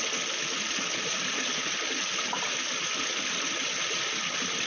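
Stream water rushing over rocks, a steady, even rush with no breaks.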